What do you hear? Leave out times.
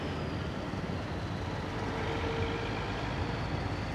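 Diesel semi truck with a long-hood tractor and refrigerated trailer driving slowly past, engine running with tyre and road noise.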